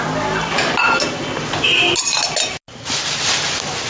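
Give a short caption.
A metal spoon clinking and scraping against a steel colander as boiled noodles are tossed. The sound comes as scattered sharp clinks and rustling scrapes and breaks off abruptly several times.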